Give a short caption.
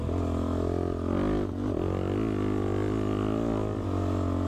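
A sport quad's engine running hard under changing throttle, its pitch repeatedly climbing and falling, with several sharp drops and quick recoveries as the throttle is let off and opened again.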